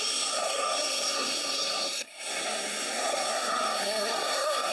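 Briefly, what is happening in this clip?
Power drill with a hole saw cutting holes in a PVC rain gutter.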